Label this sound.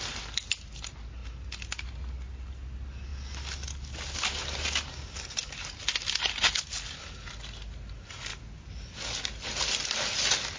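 stick whittling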